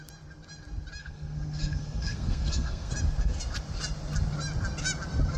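A bird calling over and over: a rapid series of short, high calls, about three a second, with a low rumble underneath.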